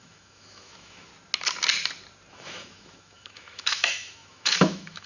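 Metal parts of a Winchester Model 150 .22 lever-action rifle clicking and scraping as it is handled during reassembly: a few separate sharp clicks spread through, the sharpest near the end.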